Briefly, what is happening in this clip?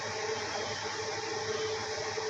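A steady mechanical hum with a constant mid-pitched tone and a hiss, running evenly without change.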